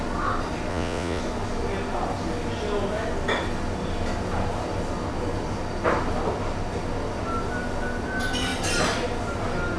Jaroczynskiego, Poznan - changing room
ambience of a restaurant recorded in the staff changing room. staff conversations, AC hum, cutlery rattle, moving about cooking utensils in the kitchen, beep of the convection oven. the restaurant wasn't very busy at the moment (sony d50 internal mics)